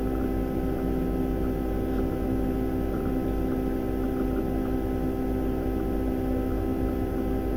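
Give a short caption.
A steady electrical hum made of several held tones.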